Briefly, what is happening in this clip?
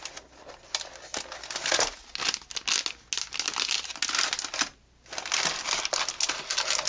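Foil blind bag crinkling as it is handled and squeezed, in irregular bursts with brief pauses.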